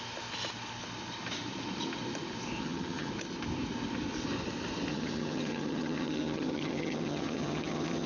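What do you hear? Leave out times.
Live-steam scale model of ET&WNC No. 12 'Tweetsie' pulling away and gathering speed.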